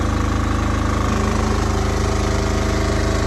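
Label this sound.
excavator engine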